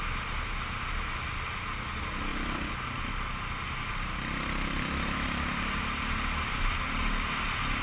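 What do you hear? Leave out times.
KTM 530 EXC's single-cylinder four-stroke engine running under way on a gravel road, its pitch rising and falling with the throttle, under steady rushing wind and road noise on a helmet-mounted camera.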